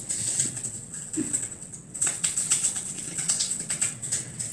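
A gerbil nibbling a bit of food held to it by hand: faint, irregular small clicks, close together.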